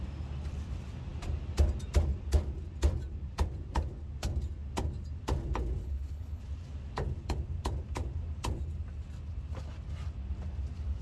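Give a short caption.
Cleaver chopping crispy roast pork and roast duck on a thick wooden chopping block: sharp knocks, often in quick runs of several strokes, over a steady low background rumble.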